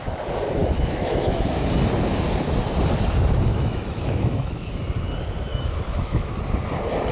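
Waves surging and breaking against a rocky shoreline, with wind buffeting the microphone.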